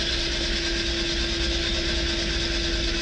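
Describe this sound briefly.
Heat gun and bread machine of a home coffee roaster running steadily mid-roast, a steady whooshing hiss with a constant mid-pitched hum as the beans heat past 155 °C toward 185 °C.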